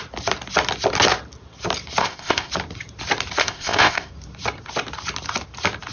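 A deck of tarot cards being shuffled overhand: a run of short, soft card flicks and slaps, about two a second.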